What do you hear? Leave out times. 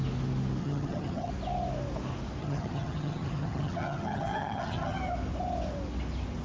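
Roosters crowing several times, with other birds calling.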